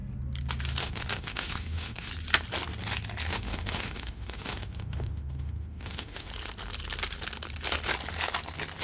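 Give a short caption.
Foil wrappers of baseball card packs crinkling and tearing open, with cards being handled and set down on stacks, in several bursts with short pauses between them.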